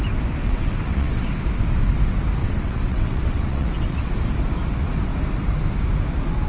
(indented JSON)
{
  "title": "Arts Park - Taipei EXPO Park - Aircraft flying through",
  "date": "2013-10-09 13:16:00",
  "description": "Aircraft flying through, Sony PCM D50 + Soundman OKM II",
  "latitude": "25.07",
  "longitude": "121.52",
  "altitude": "5",
  "timezone": "Asia/Taipei"
}